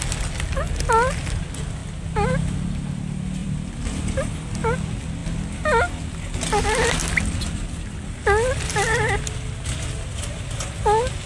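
Baby monkey calling: faint, short coos that rise and fall in pitch, repeated every second or so, sometimes two or three in quick succession. A couple of sharp clicks come partway through and near the end.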